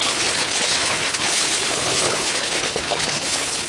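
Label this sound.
tyres on gravel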